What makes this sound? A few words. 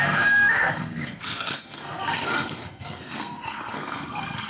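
rooster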